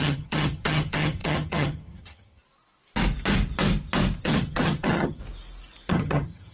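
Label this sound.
hammer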